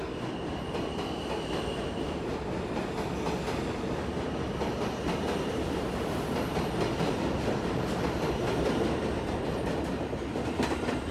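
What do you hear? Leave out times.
New York City subway train on the elevated J/M line running past.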